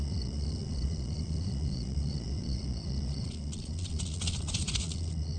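Evening ambience of crickets chirping in a steady pulse, about three chirps a second, over a low steady rumble. A short rustling, scratching noise sounds about three and a half to four and a half seconds in.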